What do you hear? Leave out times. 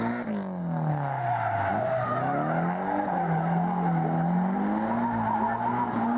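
Drift car sliding with tyres squealing, its engine revving up and down over and over as the throttle is worked through the slide.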